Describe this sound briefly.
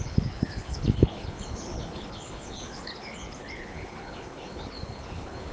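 Small birds chirping and twittering, scattered short calls over a quiet outdoor background.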